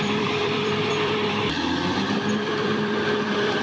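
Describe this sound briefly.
Caterpillar D6R XL crawler bulldozer's diesel engine running steadily under load as it pushes soil and brush, with brief higher hissing now and then.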